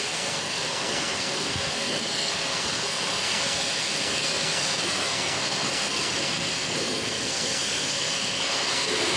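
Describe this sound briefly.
Furka HG 3/4 steam locomotives hissing steam: a steady hiss.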